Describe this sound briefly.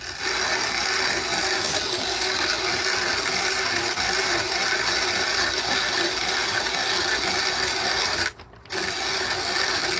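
ROK manual espresso grinder being turned by hand, its burrs grinding coffee beans at a fine espresso setting (5 clicks) with a steady crunching, grinding rasp.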